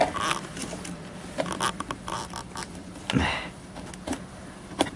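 Scattered rustling, scraping and light clicks of someone handling things and moving about, with a short louder scuff about three seconds in.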